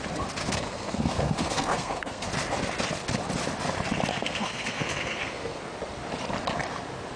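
Two Spanish mastiffs play-wrestling in snow: irregular scuffling and crunching of heavy paws in the snow, thickest in the first five seconds and thinning out near the end.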